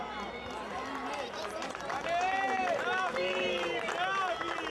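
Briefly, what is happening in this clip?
Several voices shouting and calling out at once.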